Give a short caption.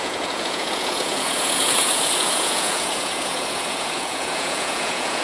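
Bachmann 009 narrow gauge Mainline Hunslet model locomotive running on the layout, hauling small skip wagons loaded with real slate: a steady rattle of tiny wheels on the track and the wagons. It grows louder and fades away several times and breaks off abruptly a few times.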